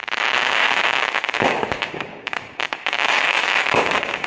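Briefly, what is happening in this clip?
A 10-shot crackling aerial firework cake firing.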